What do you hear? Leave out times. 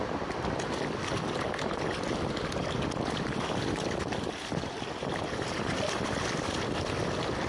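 Wind buffeting the microphone over the steady wash of small waves running up the beach.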